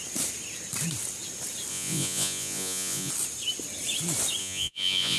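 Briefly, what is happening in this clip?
Outdoor field ambience.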